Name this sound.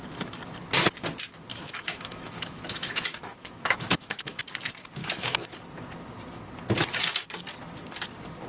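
metal parts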